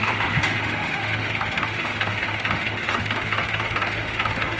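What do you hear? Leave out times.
Diesel engines of farm tractors and a crawler excavator running.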